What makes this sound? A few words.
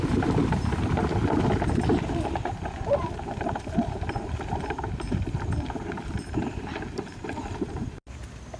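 rooster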